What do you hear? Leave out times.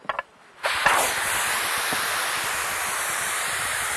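A few short knocks as the pressure cooker is handled.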